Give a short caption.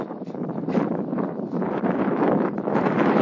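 Wind buffeting an outdoor camera microphone.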